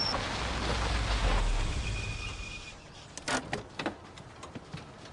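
A red Pazhan four-by-four's engine rumbling low as it pulls up, swelling and then dying away about two and a half seconds in. A few sharp clicks follow a moment later.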